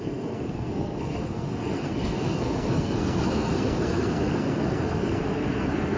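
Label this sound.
ocean waves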